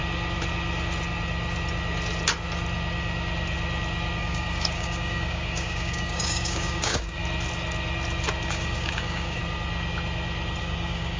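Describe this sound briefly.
Tow truck engine idling steadily, with a few short metal clanks and knocks from the tow gear being handled.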